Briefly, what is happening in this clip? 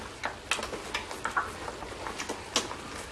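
Nine-day-old Irish Setter puppies nursing: faint, irregular wet suckling clicks and smacks from the litter, with an occasional soft squeak.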